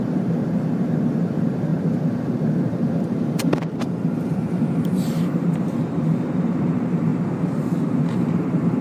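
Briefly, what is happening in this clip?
Steady airliner cabin drone of engines and airflow, heard at a window seat, low and unbroken.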